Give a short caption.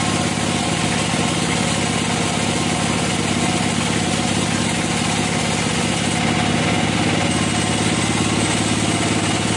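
Band sawmill running steadily, its blade cutting a long slab from a large log, with an even machine drone.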